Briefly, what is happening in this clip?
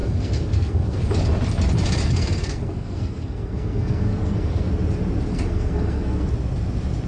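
The running engine and road noise of a city bus, heard from inside the cabin as a continuous low drone.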